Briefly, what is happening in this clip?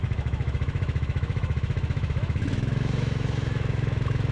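A small engine running steadily near idle with even firing pulses.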